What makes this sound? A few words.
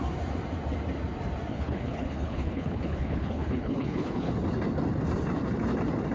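train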